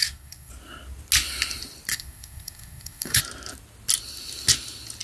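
Sharp plastic clicks and snaps from a Transformers Legacy Armada Hot Shot action figure as its parts are flipped, folded and clipped into place by hand, several separate clicks about a second apart.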